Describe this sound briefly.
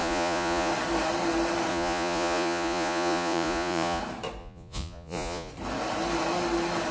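Electric mixer grinder (mixie) running at full speed, grinding the cooled cooked gravy base into a paste.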